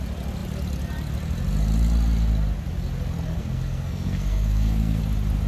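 A car engine running with a deep exhaust rumble, revved up and held twice: about one and a half seconds in and again about four seconds in.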